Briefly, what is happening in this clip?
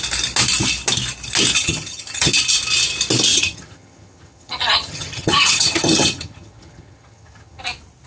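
Dusky lory playing with a plastic ball toy on a desk.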